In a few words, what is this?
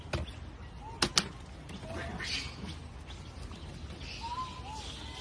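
cup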